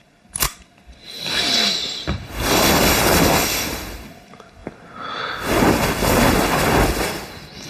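A single soft click, then three whooshing swells of noise, each rising and fading over a second or two.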